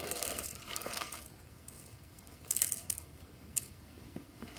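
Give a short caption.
Hands handling rubbery bear-shaped cases.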